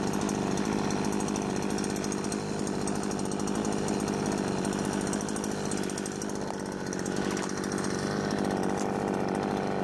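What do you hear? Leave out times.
Vito VIR43E 43 cc two-stroke petrol brushcutter running at high revs, spinning a nylon-line trimmer head through grass. The engine note holds steady.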